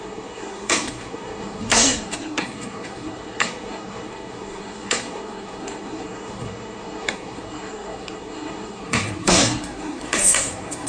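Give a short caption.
Chef's knife chopping a block of white chocolate on a plastic cutting board: irregular sharp knocks of the blade hitting the board, about ten in all.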